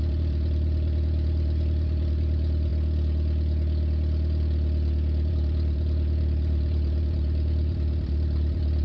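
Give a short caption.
1994 Nissan Sentra's GA16DE 1.6-litre four-cylinder engine idling steadily with no exhaust fitted: open manifold, running straight out of the header with no muffler or resonator.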